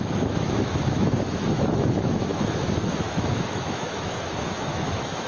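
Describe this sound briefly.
Spring water rushing and splashing down a rocky cascade in a steady rush.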